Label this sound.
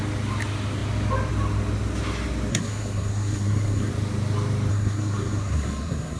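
engine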